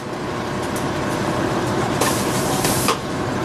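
Chocolate tempering machine running with a steady mechanical hum, broken by three short bursts of hiss, one right at the start and two near the end.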